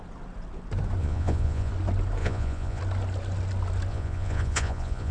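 Boat outboard motor running steadily at low speed, a loud low hum that comes in suddenly about half a second in, with a few sharp knocks, the loudest near the end.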